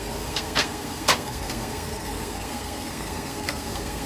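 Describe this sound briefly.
Steady factory-floor machinery noise with a hiss.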